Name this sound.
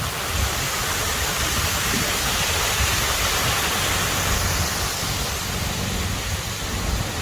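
stream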